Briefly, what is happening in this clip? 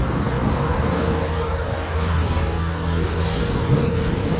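Wind rumbling on an action camera's microphone, with a steady low drone underneath.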